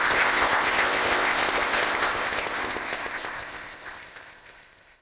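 Concert audience applauding with dense clapping, fading out from about three seconds in until it is gone shortly before the end.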